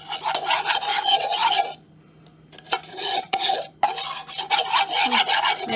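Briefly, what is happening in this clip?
Metal spoon scraping around a plastic mixing bowl, stirring powdered sugar and water into a glaze.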